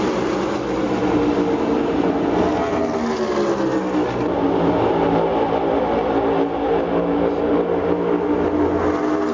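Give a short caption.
A pack of NASCAR Cup Series stock cars racing at full speed, the loud, steady drone of many V8 engines together. Several times the pitch slides slowly down as cars go past.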